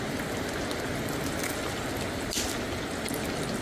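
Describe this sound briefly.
Camp cookware and utensils being handled, giving scattered sharp clinks and knocks, some in quick pairs.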